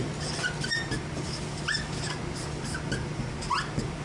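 Dry-erase marker squeaking on a whiteboard as letters are written: a few short, high squeaks, one about two seconds in and another near the end.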